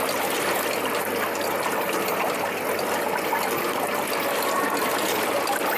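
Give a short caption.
Water trickling steadily in a model stream and water-wheel basin of a mechanical nativity scene.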